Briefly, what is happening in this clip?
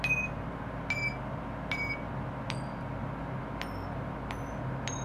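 Silver coins flicked with a fingernail one after another, each giving a sharp tap and a high, clear ring.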